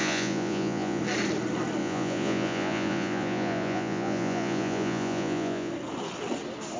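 Fire engine's pump engine running steadily while a hose jets water, with a steady hiss over it. The engine note falls away about five and a half seconds in. Voices in the background.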